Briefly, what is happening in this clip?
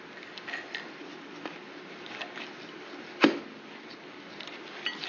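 Distributor being wiggled by hand down into a Ford 5.0 V8 engine block until it seats, giving metal-on-metal clicks and knocks.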